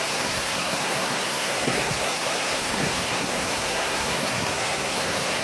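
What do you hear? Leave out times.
Steady rush of a waterfall and of water pouring over the boulders of the stream below it, an even roar with no breaks.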